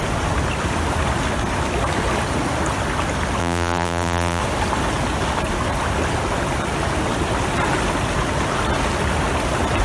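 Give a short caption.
Shallow river flowing fast over stones, a steady rush of water, with a few sharp splashes as a person wades through it.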